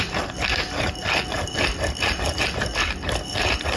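Pepper mill grinding black pepper onto raw ground chicken, a crunchy grinding stroke about twice a second, stopping suddenly near the end.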